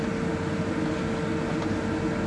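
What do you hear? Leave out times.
Steady motor hum holding one constant tone, with a few light clicks of a metal spatula against the wok and plate as the stir-fry is scooped out.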